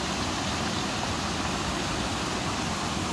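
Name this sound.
rushing water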